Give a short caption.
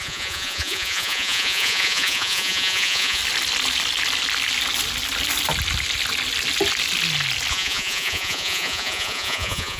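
Chicken pieces deep-frying in hot oil in a frying pan, a steady loud sizzle.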